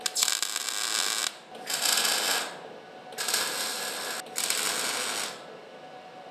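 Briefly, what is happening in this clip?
MIG welder laying tack welds on steel square tubing.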